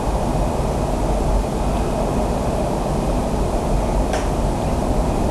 wind whistling through a small slit in a slightly bent balcony window. around 1:45 mark wind intensifies and it sounds as if an ensemble of harmonicas were playing in unison. (roland r-07)